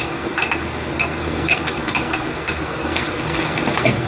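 Metal spatula clinking and scraping against a stainless steel pan as chicken, liver and onion are stirred, with sharp clinks about twice a second over a light sizzle of food frying in butter.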